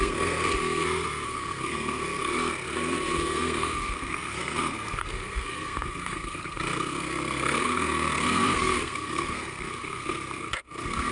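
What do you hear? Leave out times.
Honda TRX450R quad's single-cylinder four-stroke engine running hard, its revs rising and falling continually under racing throttle, with rattling and scraping from the machine over rough ground.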